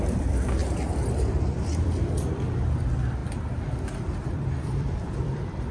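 Low, steady rumble of city street traffic, with a few faint clicks over it.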